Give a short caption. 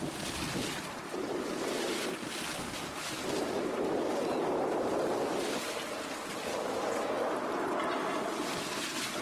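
Wind buffeting the microphone over the sea washing against a small fishing boat's hull, steady throughout with gusts coming and going.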